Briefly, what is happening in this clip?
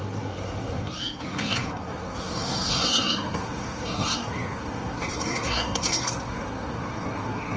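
A bird of prey calling.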